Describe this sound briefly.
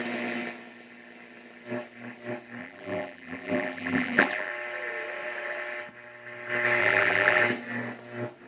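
Westinghouse Columaire 801 eight-tube superheterodyne radio being tuned by hand: hum and static from its speaker come and go as the dial moves across signals.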